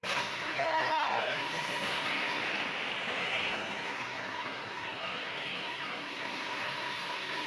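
Waterfall rushing over rocks, a steady noise of pouring water with no breaks. A short flat voice-like hum sounds about a second in.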